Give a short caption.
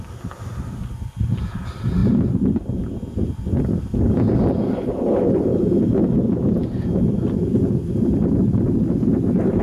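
Low rumbling wind noise buffeting the microphone in the open air.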